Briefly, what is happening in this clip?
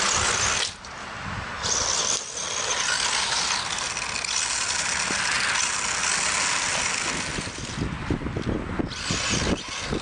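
Thunder Tiger Sparrowhawk XB RC buggy's brushless motor whining up and down with the throttle, with its bald tyres spinning and scrabbling over dry leaves and dirt.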